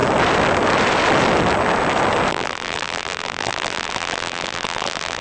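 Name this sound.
wind noise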